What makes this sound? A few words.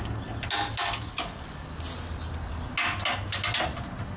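torque wrench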